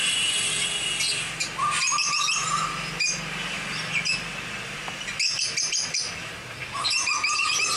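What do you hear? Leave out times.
Birds chirping and calling throughout.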